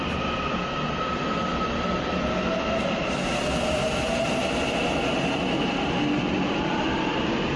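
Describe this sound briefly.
Seoul subway Line 7 train running along the platform behind the screen doors: steady rumble of wheels on rail with an electric motor whine that shifts in pitch and a thin wheel squeal, growing gradually louder.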